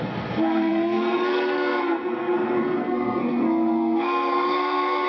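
Steam locomotive whistle blowing a long blast of several tones at once. It opens with a short hiss and swells louder again about three and a half seconds in.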